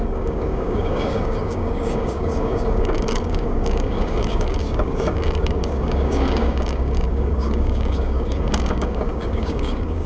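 Road and engine noise of a moving car heard inside its cabin: a steady low rumble with occasional light clicks.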